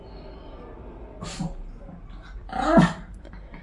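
Small white spitz-type dog giving a short growl about three seconds in, with a briefer, softer sound about one and a half seconds in.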